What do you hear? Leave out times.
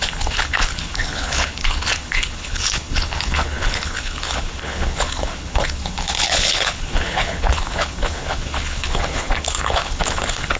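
Close-miked eating: chewing and biting saucy chicken, flatbread and egg, with frequent sharp wet clicks and crunches at an uneven pace, over a steady low hum.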